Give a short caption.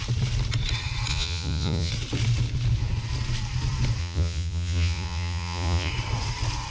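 Mountain bike ride noise picked up by a mounted action camera: a steady low wind rumble on the microphone, with scattered clicks and rattles as the bike goes over bumps on a leaf-covered dirt trail.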